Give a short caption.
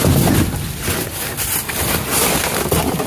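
Hands rummaging through plastic bags and cardboard produce boxes: crinkling and rustling throughout, with a few sharp knocks.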